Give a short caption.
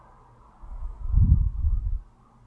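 Two breaths blowing onto a nearby microphone, heard as low, muffled puffs.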